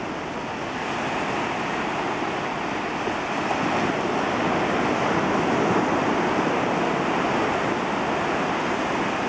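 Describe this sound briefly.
Low surf washing in on the shore.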